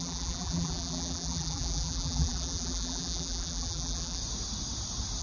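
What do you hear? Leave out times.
Chorus of cicadas in the trees.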